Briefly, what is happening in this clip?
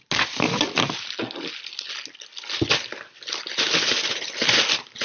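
Plastic bubble mailer being torn open by hand, its padded plastic ripping and crinkling in a run of irregular bursts.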